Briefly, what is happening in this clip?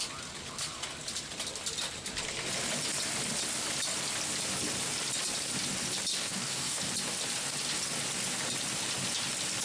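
Hail and rain pelting a lawn, a walkway and parked cars: a dense patter of small impacts.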